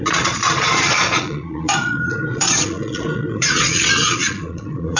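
Metal spatula scraping and stirring raisins frying in ghee around a steel kadhai, in a series of separate strokes.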